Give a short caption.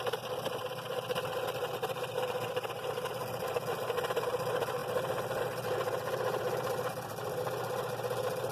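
Scroll saw running steadily with a number 9 Flying Dutchman blade, cutting the outer circle of a pine bowl blank.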